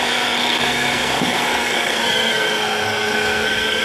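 Electric meat grinder switching on and running steadily as it regrinds a beef-mince kofta mixture: a constant motor whine whose pitch dips slightly about halfway through.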